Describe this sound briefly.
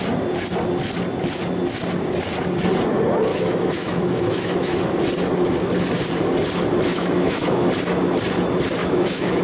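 Food-processing machinery running.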